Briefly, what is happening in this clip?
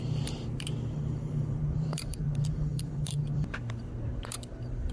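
BBBarfly butterfly knife being flipped in one hand: irregular sharp metallic clicks as the handles swing open and shut and snap together around the blade.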